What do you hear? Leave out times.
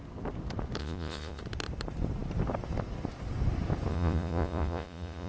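Motor vehicle noise heard while riding along a town street.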